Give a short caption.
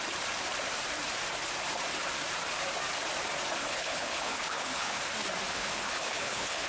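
A small artificial waterfall splashing steadily as it falls from a rock ledge into a pool.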